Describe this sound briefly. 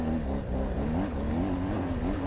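2022 BMW R 1250 GS Adventure's 1254 cc boxer-twin engine running while riding, its pitch rising and falling several times as the throttle is opened and closed.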